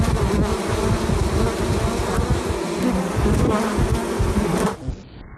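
Honeybees buzzing loudly at a hive entrance, many flying close by with wavering wingbeat tones. The buzz cuts off abruptly about five seconds in, leaving only a faint low background.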